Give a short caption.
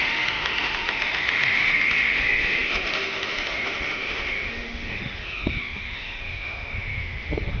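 Electric motor and propeller of a ParkZone P-47 RC model plane whining through a takeoff run and climb-out. After a short blip.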